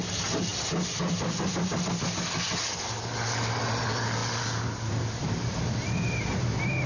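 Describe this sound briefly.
Steam locomotives 38 1301 and 01 533 pulling a special train away.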